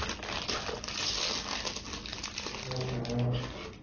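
A crinkly food wrapper being handled and opened, crackling almost throughout and loudest about a second in. A short hummed voice sound comes about three seconds in.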